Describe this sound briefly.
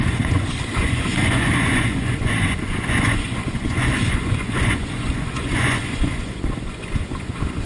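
Stand-up paddleboard paddle dipping and pulling through choppy salt water.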